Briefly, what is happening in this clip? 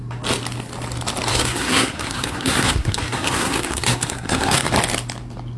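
Clear plastic bags around football jerseys crinkling as they are handled and shuffled, with a soft thump a moment in.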